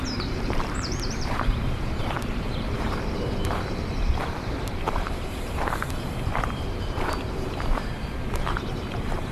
Cow at Plan des Bos, vanoise, French Alps.
Les vaches au Plan des Bos, dans la Vanoise.
Pralognan-la-Vanoise, France